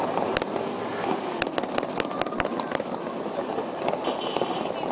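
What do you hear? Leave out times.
Aerial firework shells bursting.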